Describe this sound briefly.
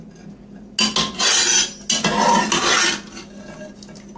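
Metal tongs clinking and scraping against an aluminium pressure-cooker pot and a bowl as cooked carrots are lifted out: sharp, irregular clinks in clusters.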